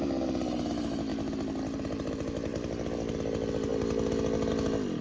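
The 82cc petrol engine of a Takyo TK3P push-type earth auger running steadily at speed. Its pitch falls and the sound dies away right at the end.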